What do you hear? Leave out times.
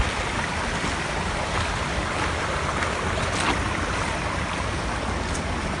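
Shallow creek running over stones: a steady rushing and babbling of water.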